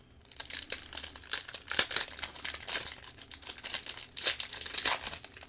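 Hockey card pack wrapper being torn open and crinkled by hand, a dense crackling that starts about half a second in and stops about a second before the end.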